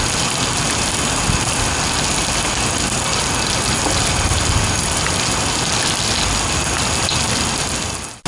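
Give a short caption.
Steady rain falling on paving stones: a fine, even hiss of drops.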